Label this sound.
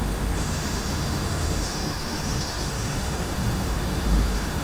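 bird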